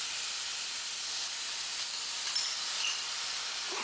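Steady hiss of compressed air from the punching press's pneumatic strip feeder, with three light clicks in the second half as the feeder's parts are handled.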